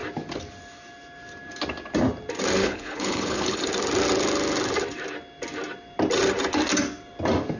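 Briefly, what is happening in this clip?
Brother Nexio S7300A single-needle lockstitch industrial sewing machine stitching through fabric.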